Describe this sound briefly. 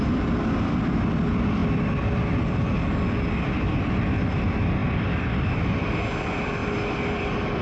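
Jet airliner engines running steadily: a loud, even engine noise with a high whine over it.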